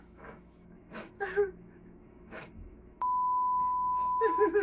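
Sharp breaths from a man suffering the burn of very spicy noodles, then about three seconds in a steady high beep tone switches on suddenly and holds, with a wavering, crying voice over it near the end.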